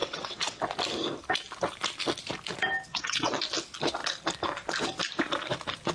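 Quick wet, sticky clicks and squelches as a sauce-coated piece of red-braised beef rib is pulled apart by gloved fingers.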